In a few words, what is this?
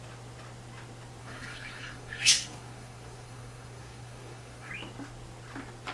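water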